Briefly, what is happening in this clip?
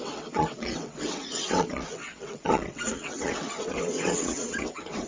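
A Yorkshire sow and her 22-day-old piglets grunting and squealing as the litter suckles.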